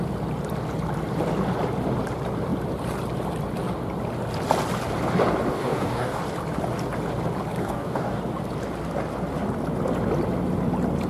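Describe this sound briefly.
Low steady drone of a passing container ship's engine, with water washing and gusts of wind on the microphone swelling now and then.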